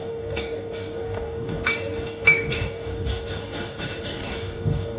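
Metal tools and parts clinking and tapping while a cylinder head is handled and inspected. There are a string of light clinks with a short ring, the sharpest a few in a row around two to three seconds in, over a steady background hum.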